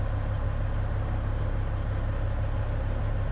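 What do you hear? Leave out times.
Diesel engine of a dump truck running steadily at low speed, heard from inside the cab as a deep, constant drone.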